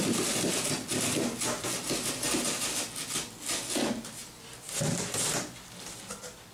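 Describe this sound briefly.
Box cutter slicing through corrugated cardboard along a box's fold lines, a long scratchy rasping broken by short pauses. Later come separate knocks and scrapes as the box and cut flaps are handled.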